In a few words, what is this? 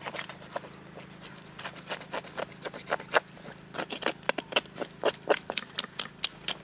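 knife scraping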